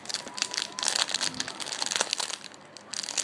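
Clear plastic packaging bag crinkling as it is handled, with irregular crackles that are busiest in the middle.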